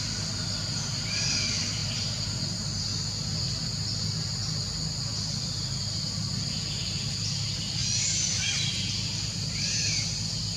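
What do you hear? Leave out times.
Forest ambience: a steady high-pitched insect drone.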